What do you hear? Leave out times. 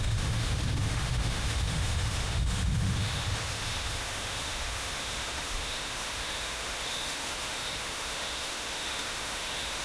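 Steady rain falling.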